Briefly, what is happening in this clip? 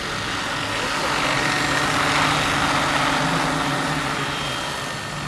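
Large-scale Vario AS350 Écureuil electric RC helicopter in flight.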